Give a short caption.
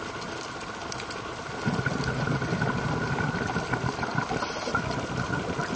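Underwater sound picked up by a diver's camera in its housing.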